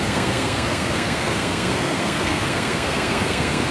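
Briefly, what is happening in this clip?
Waterfall cascading down a rock chute into a deep plunge pool: a steady, even rush of white water.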